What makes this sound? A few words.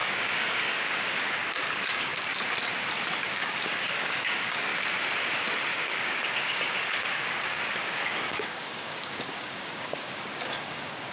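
rain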